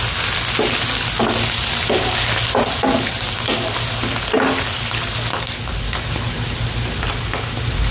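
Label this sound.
frying food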